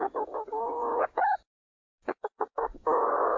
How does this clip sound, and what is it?
Chicken Cluck Soft
A chicken softly clucking as it inspects the audio recorder.
chicken, cluck, clucking, farm, hen